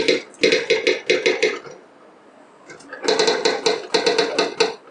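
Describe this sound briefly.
Telephone bell ringing in short, rapid trilled bursts.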